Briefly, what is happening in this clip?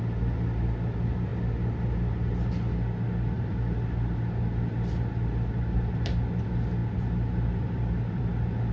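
Steady low mechanical hum that holds at one level throughout.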